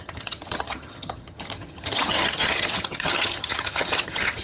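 A small clear plastic parts bag crinkling as fingers open it, the crackling growing louder and denser from about one and a half seconds in.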